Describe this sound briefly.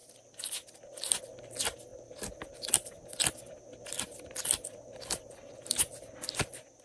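Glossy slime being squeezed, kneaded and pressed out of a silicone mould by hand, giving a quick, uneven run of sharp wet clicks and pops.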